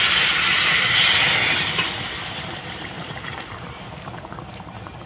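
Hot water poured into a hot steel kadai of frying masala and egg-cauliflower koftas, hissing and sizzling loudly for about two seconds and then fading. This is the water going in to make the curry's gravy.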